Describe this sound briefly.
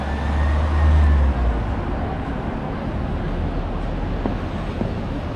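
Street traffic: vehicles passing.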